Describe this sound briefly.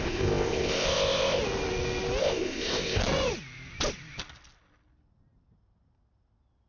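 FPV racing quadcopter's brushless motors and propellers whining, the pitch wavering up and down with the throttle.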